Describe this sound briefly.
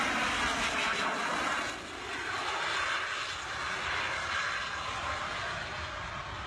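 Jet-powered hoverboard's turbine engines running at full thrust in flight, a loud continuous jet roar.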